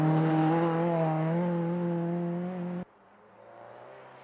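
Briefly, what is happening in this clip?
Subaru Impreza rally cars on a snowy stage driving flat out past the spot, one pass after another. Their turbocharged flat-four engines rev hard, the pitch sweeping up and dropping with gear changes and lifts as each car approaches and goes by.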